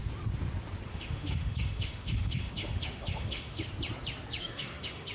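A high, short call repeated steadily about four times a second, starting about a second in, from a bird or calling insect, over outdoor background noise with a few low rumbles near the start.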